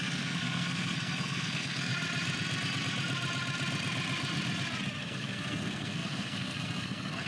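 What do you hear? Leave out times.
T-bucket hot rod's V8 engine running through open chrome headers, idling steadily with a few short throttle blips that raise and drop its pitch.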